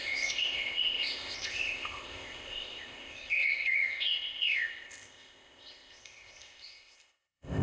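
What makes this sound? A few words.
bird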